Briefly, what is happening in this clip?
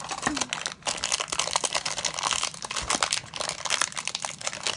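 Plastic packaging crinkling and tearing as a puzzle cube is unwrapped.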